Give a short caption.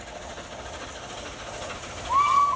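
The LNER A3 steam locomotive Flying Scotsman sounds its whistle.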